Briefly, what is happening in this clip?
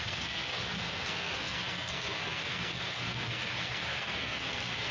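Hornby OO gauge HST model train running on the layout: a steady hiss-like rumble from its wheels on the rails and its motor.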